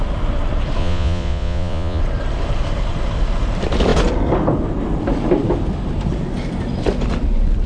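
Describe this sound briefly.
Bicycle riding along a paved trail: steady rumble of wind on the microphone and tyres on asphalt.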